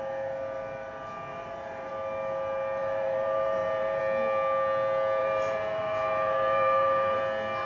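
Civil Defense outdoor warning siren sounding a tsunami warning: a steady chord-like wail that swells slowly in loudness and eases off near the end.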